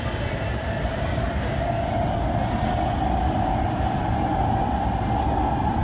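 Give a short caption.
Inside a Kawasaki Heavy Industries C151 metro car picking up speed: a steady rumble from the running train, with the traction motor whine rising slowly in pitch and growing louder.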